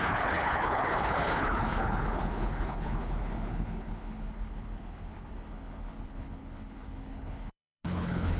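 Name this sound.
train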